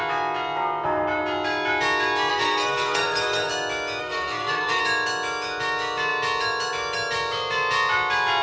Carillon de l'abbatiale de St-Amand-les-Eaux - Abbatiale de St-Amand-les-Eaux
Abbatiale de St-Amand-les-Eaux
Maître carillonneur : Charles Dairay